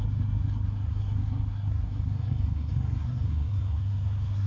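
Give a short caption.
Mercedes A45 AMG's turbocharged 2.0-litre four-cylinder engine idling steadily, a low even hum.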